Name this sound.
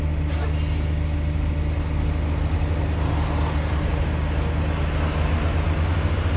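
truck engine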